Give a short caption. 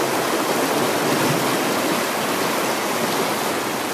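Seawater lapping and washing against a rocky shoreline, a steady uneven wash with one brief sharp tick late on.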